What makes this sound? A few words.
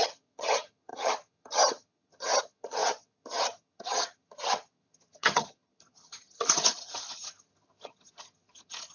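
cardboard box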